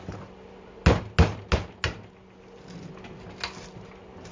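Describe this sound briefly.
Hammer blows driving a chisel into the copper windings of a dishwasher motor stator clamped in a steel bench vise, cutting the copper off for scrap. The blows come in several bursts of quick metal-on-metal strikes, each with a short ring, with pauses between. A low steady hum runs underneath.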